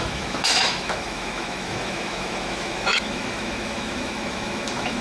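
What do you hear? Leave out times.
Small metal frying pans knocking and clattering on the iron grates of a commercial gas range, with a plate handled among them.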